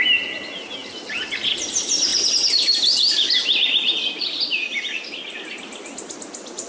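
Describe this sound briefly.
Several songbirds singing and chirping over one another in high, rapid trills and repeated notes, with brief lulls.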